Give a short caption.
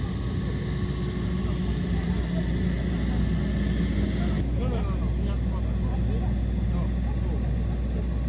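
Towable rental generator running with a steady low engine drone and a few steady tones above it, heard up close. Faint voices and movement sounds lie under it.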